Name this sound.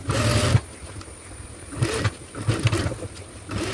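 sewing machine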